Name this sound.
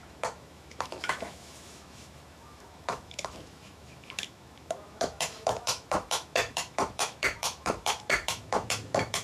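drum set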